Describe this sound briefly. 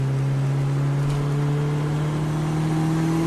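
Mk2 Volkswagen Golf GTS's four-cylinder engine pulling in gear.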